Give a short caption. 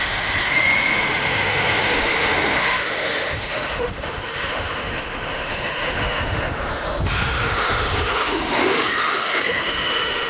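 Battery-powered 6x6 RC truck driving hard: its electric motor and gear drivetrain whine, changing in pitch with the throttle, over crunching gravel and dirt.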